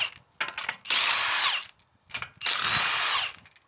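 Milwaukee M18 cordless impact wrench spinning lug nuts off a car wheel in repeated bursts of about a second. Between the bursts come short blips of the trigger, and the motor's whine falls in pitch as each burst ends.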